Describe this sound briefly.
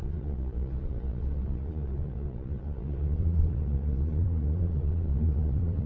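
Car driving on a wet road, heard from inside the cabin: a steady low rumble of road and engine noise, with a low hum that swells in and fades out several times.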